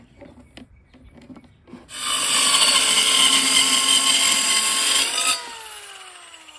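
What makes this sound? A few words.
power saw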